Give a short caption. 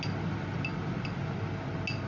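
A metal spoon clinking and scraping against a glass bowl and a serving plate as food is dished out, with scattered sharp clinks.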